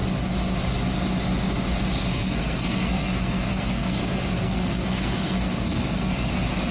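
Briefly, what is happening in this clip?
Steady low engine drone with an even hum, unchanging throughout.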